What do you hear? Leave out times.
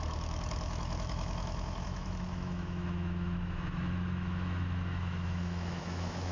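Light single-engine aircraft's piston engine and propeller running steadily at high power, heard close from a camera on the airplane.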